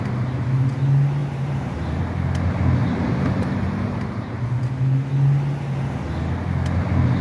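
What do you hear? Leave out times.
A car driving slowly, with the low hum of its engine and steady road noise heard from inside the car.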